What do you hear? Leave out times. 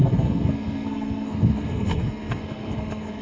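Steady, distant drone of a de Havilland Beaver topdressing plane's engine.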